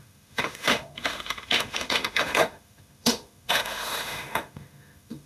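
Clear plastic blister packaging crinkled and clicked in the hands, a string of sharp clicks and crackles with rustling between them.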